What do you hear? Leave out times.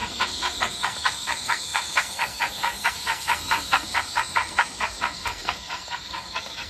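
Sound-fitted N gauge model steam locomotive's sound decoder chuffing in a steady, even beat as it hauls its train.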